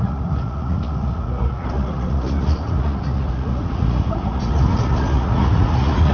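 Duewag GT8 articulated tram heard from inside while under way: a low rumble of wheels and traction running gear with a steady whine above it, growing louder from about four and a half seconds in.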